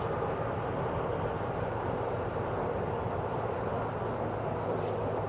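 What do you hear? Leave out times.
Insects calling in a high, rapidly and evenly pulsing trill that runs steadily, over a steady lower background noise.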